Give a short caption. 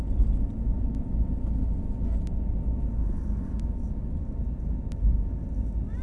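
Jet engines of a Citilink Airbus A320 at takeoff power, heard from a window seat inside the cabin.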